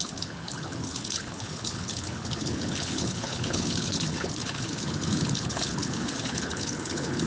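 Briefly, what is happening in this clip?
Spring water running from a pipe and splashing.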